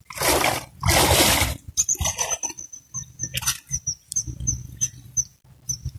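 Two short rushes of noise in the first two seconds, then faint high-pitched insect chirping, short chirps about three a second.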